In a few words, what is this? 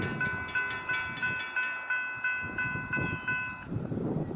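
crossing bell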